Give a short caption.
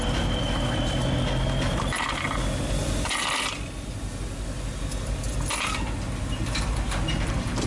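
Pickup truck engine running, heard from inside the cab.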